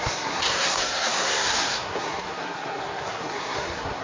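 Steady wind noise rushing over the microphone, with a brighter hiss for about a second and a half near the start.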